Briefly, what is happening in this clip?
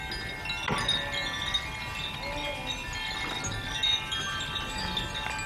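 Singing bowls and crystal bowls ringing together in a dense wash of many steady overlapping tones.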